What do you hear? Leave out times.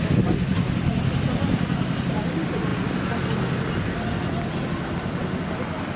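Busy street.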